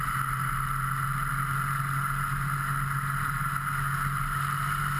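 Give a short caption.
Motorcycle engine running at a steady cruise, its pitch easing down and back up a little as speed changes, under a constant rush of wind and road noise.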